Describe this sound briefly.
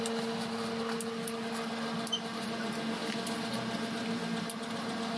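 A steady low machine hum with a faint even hiss, like a motor or fan running, and a few faint clicks from biting and chewing wax apples (tambis).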